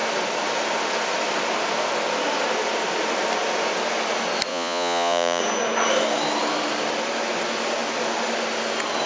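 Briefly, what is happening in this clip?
Daewoo Puma 250LMB CNC lathe running. A steady hiss and low hum carry throughout, while its motor whine slides down and back up in pitch several times as the machine changes speed.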